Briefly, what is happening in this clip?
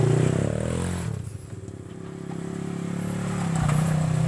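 Quad bike (ATV) engine running and being driven, its pitch rising and falling again and again as the throttle is opened and eased.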